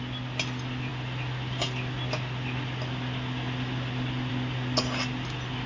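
A metal slotted skimmer clinks lightly against a metal kadai about four times as fried spinach pakoras are lifted out of the oil, over a steady low hum.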